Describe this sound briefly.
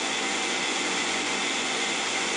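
Ninja blender liquidising chopped fruit and vegetables with a little water: two short bursts that wind down as they stop.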